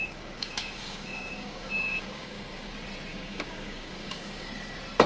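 A vehicle's reversing alarm beeping, a short high beep about every half second, stopping about two seconds in. A few small clicks follow, then a single sharp knock near the end, the loudest sound.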